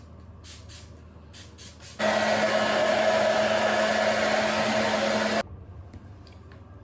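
Hand-held hair dryer blowing for about three and a half seconds, switching on and off abruptly, with a steady hum under the air noise.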